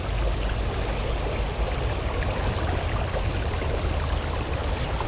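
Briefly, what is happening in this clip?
Steady rush of a shallow river running over a gravel and cobble bed.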